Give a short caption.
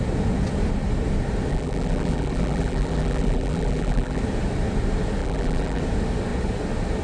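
Steady low rumble of a car driving at speed, heard inside the cabin: tyre, road and engine noise.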